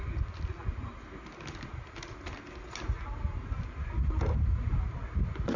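Plastic food packaging rustling and crinkling as packs are handled in a styrofoam box, with scattered sharp clicks and one loud knock near the end.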